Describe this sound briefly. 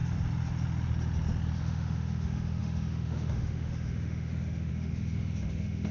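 Massey Ferguson 245 DI tractor's three-cylinder diesel engine running steadily under load, driving a mini round baler that is picking up and baling rice straw, with the baler's mechanical clatter over the engine.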